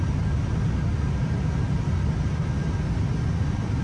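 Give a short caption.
Airbus A320 cockpit noise in flight: a steady low rumble of airflow and engines, with a few faint steady whines above it.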